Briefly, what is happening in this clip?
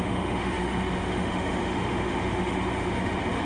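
A 2001 MCI D4000 coach's Detroit Diesel Series 60 inline-six diesel running at a steady engine speed, heard from inside the passenger cabin.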